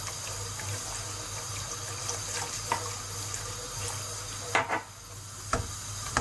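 Wire whisk beating milk, sugar and flour in a saucepan: a steady, liquid swishing and sloshing with small ticks, and a few sharper knocks of the whisk against the pan in the last two seconds.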